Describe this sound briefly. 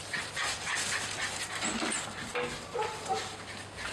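Small dog panting, with many short irregular rustles and clicks as it moves about.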